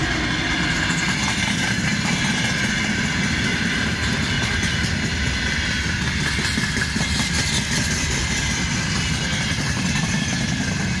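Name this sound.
freight train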